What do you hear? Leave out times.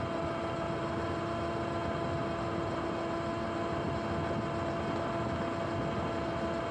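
Sur-Ron electric dirt bike's motor and drive whining under way over tyre and wind noise.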